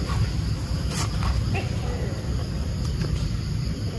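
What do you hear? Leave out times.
Outdoor ambience: a steady low rumble with a few sharp clicks scattered through it, and faint far-off voices.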